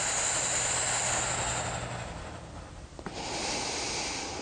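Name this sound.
breathing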